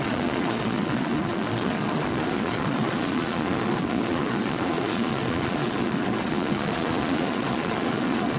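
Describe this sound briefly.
Motorboat engines running steadily at speed, with water rushing and slapping against the hull as it crosses choppy waves.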